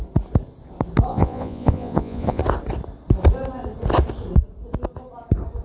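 Irregular soft knocks and clicks, a few a second, with brief faint snatches of a voice between them.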